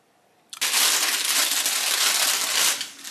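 Crunching of a crispy fried plantain chip being bitten and chewed close to the microphone. The dense, crackly crunching starts suddenly about half a second in and lasts about two and a half seconds.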